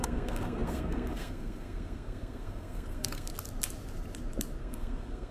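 A plastic spoon scraping cake from inside an aluminium can, then the can being handled: scattered sharp clicks and light taps.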